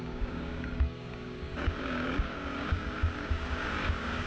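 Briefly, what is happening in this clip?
Dirt bike engine running under load on a rough trail, with frequent low thumps of wind buffeting the helmet-mounted microphone.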